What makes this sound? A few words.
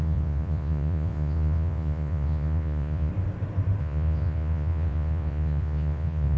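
freight train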